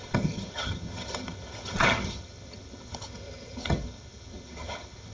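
A blunt craft knife cutting small pieces out of a pre-cut sheet on a tabletop: light scraping with a few sharp clicks and taps, three of them louder, the loudest about two seconds in.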